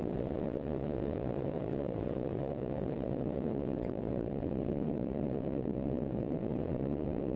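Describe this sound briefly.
Steady airflow buffeting the microphone in paraglider flight: a loud, even low rumble of wind noise that does not change.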